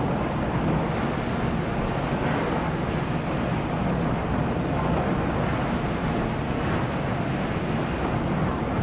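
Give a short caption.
Automatic shrink-sleeve labeling machine running with empty PET bottles on its conveyor: a steady, loud rushing mechanical noise.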